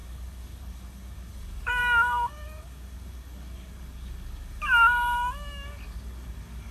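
Black Persian cat meowing twice, a few seconds apart, each meow under a second long. These are the attention-seeking meows of a cat that wants to be petted.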